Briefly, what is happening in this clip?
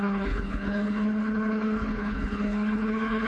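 Engine of a 50cc race motorcycle, heard onboard, held at steady high revs through the corners.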